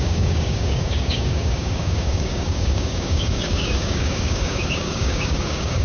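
Outdoor background: a steady low rumble, with faint short high chirps scattered through it, a few at a time.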